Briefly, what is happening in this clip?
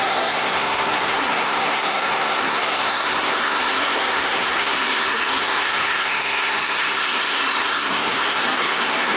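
Kubota ARN460 crawler combine harvester running loud and steady under working load as it drives into and cuts standing rice.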